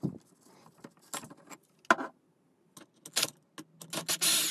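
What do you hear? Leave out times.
Handling noises as hands work a motor and its toothed pulley in a 3D-printed mount on a wooden frame: scattered clicks and light knocks of plastic and wood.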